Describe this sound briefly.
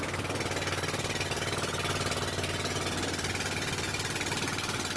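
An outrigger boat's (bangka's) engine running steadily, loud and unbroken, while the boat is under way.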